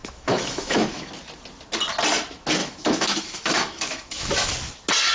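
Cupboard doors and drawers being opened, shut and rummaged through, a quick run of knocks and clatters with a longer rattle near the end.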